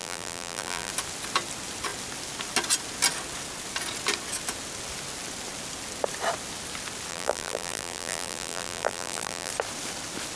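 Metal tongs and a knife clicking and clinking against a steel grill grate and each other while grilled salmon steaks are lifted off and cut, over a faint sizzle. A few sharp ringing clinks come in the second half, the loudest near the end.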